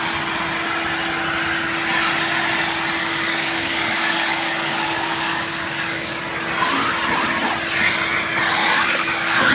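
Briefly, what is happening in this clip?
Vacuum cleaner running steadily with a constant hum, its hose nozzle sucking dust off a board.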